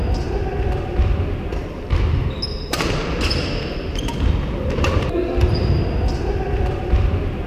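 Badminton doubles rally on a hardwood gym court: sharp racket strikes on the shuttlecock, sneakers squeaking and footfalls on the floor. The sharpest strike comes nearly three seconds in, and the sound cuts off abruptly near the end.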